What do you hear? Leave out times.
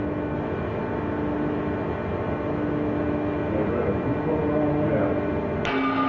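Tensile testing machine running with a steady, pitched mechanical hum after a pull test.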